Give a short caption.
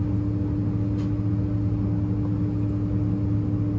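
Boeing 767-300ER cabin during taxi: steady hum of the Pratt & Whitney PW4060 engines at low taxi power, mixed with cabin air, carrying one strong steady tone.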